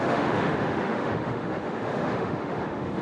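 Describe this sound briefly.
Wind buffeting the microphone of a camera mounted outside a moving car, over a steady rush of road and traffic noise.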